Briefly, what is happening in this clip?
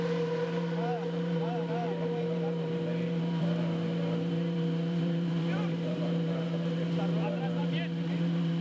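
Single-seater racing car's engine idling at a steady pitch.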